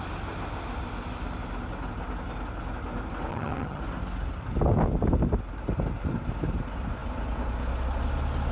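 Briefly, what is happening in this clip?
Diesel engine of a Komatsu D20P crawler bulldozer running steadily at work, its low note shifting in pitch several times.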